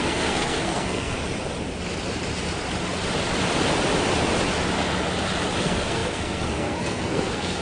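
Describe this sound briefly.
Ocean surf breaking on a beach of sand and pebbles.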